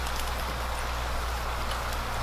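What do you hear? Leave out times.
Open wood fire burning with occasional sharp crackles, over the steady rush of a flowing stream.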